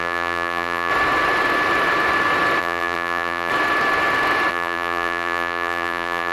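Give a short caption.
Metal lathe running with a steady whine while the tool turns a bolt held in the chuck.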